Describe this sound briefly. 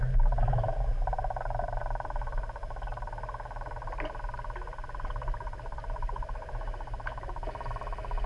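A small boat motor and its propeller heard through an underwater camera.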